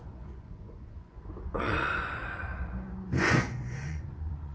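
A man's noisy breaths close to the microphone: a long airy breath about two seconds in and a shorter, louder one a second and a half later, over a faint low steady hum.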